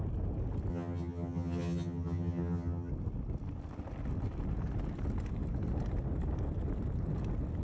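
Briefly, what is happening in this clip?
Wind buffeting a chest-mounted action camera's microphone while a Kona Process 153 full-suspension mountain bike rolls downhill over a rough, stony dirt trail. A steady low rumble and rattle of tyres and frame runs throughout, with occasional sharp knocks from hitting stones.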